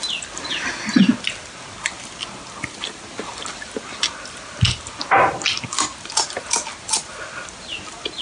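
Close-miked chewing and mouth sounds of people eating a meal with their hands: scattered wet smacks and crisp clicks. A single dull thump comes about five seconds in.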